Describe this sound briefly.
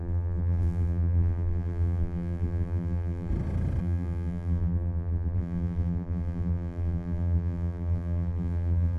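Vehicle engines idling with a low, steady rumble, heard from inside a car's cabin.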